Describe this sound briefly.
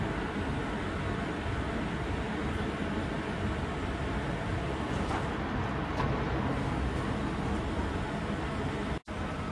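Steady urban road traffic noise, a continuous rumble and hiss of passing cars.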